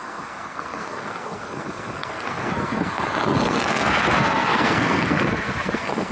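Jet noise from a Boeing 787-8 Dreamliner's two Rolls-Royce Trent 1000 turbofans as it approaches to land. The rushing sound swells to its loudest about three to five seconds in, then eases. Wind buffets the microphone with a gusty rumble throughout.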